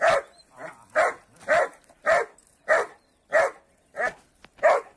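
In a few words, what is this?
dog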